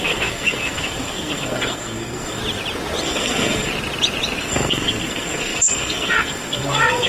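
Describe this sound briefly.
Small wintering songbirds chirping and twittering.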